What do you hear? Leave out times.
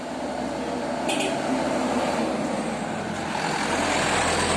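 A light cab-over truck drives past close by.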